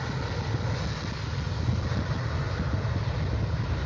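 Four-engine jet noise from a Boeing 747-400 rolling down the runway at high power, most likely on its takeoff run: a loud, steady deep rumble with a hiss above it.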